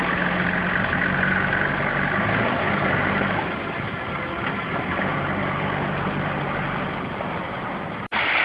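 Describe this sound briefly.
An engine idles under gusts of wind on the microphone.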